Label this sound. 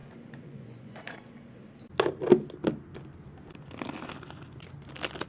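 plastic bag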